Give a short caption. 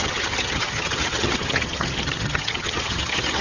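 Light rain falling on a tent, heard from inside: a steady patter of many small drops on the fabric, with a faint low rumble underneath.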